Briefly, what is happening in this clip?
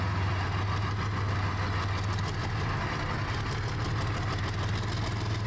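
The V-2 V12 diesel engine of a T-34-85 tank running at low revs, steady and deep. Its note rises and eases off again a couple of times.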